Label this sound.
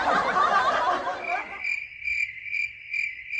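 cricket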